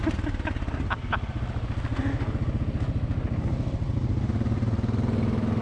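Honda Foreman ATV's single-cylinder engine running steadily under way, with a few sharp clicks or rattles about half a second in.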